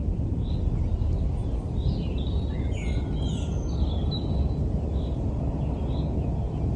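Small birds chirping in short, repeated calls, busiest around the middle, over a steady low outdoor rumble.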